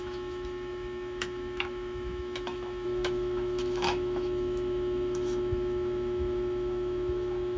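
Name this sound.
utensils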